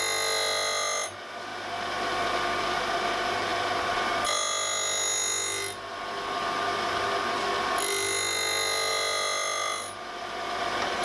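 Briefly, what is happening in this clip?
Surface grinder's wheel spinning steadily while the table traverses back and forth.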